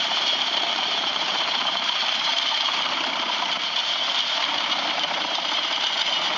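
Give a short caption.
Eschlböck Biber 85 wood chipper running steadily, powered by a Valtra S 323 tractor, as logs and branchwood are fed into its toothed feed rollers and chipped. It makes a loud, even machine noise with a steady high whine running through it.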